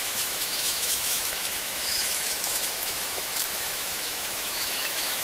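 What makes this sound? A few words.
mortar and pestle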